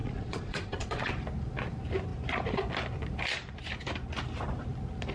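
Small cardboard gift box being opened and handled: a run of sharp clicks and taps with light rustling, the sharpest about three and a half seconds in.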